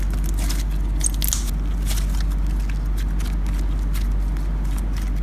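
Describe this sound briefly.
Slime being squeezed, poked and pressed in the hands, giving scattered small sticky clicks and pops.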